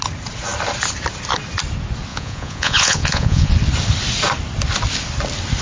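Handling noise from a bolt-action rifle being readied to fire: scattered small clicks, then a quick cluster of sharper metallic clacks a little past halfway as the action is worked, followed by low rustling as the shooter settles in. No shot is fired.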